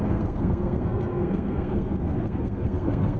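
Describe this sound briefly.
Steady engine and road noise of a vehicle driving on a wet highway, heard from inside the cab.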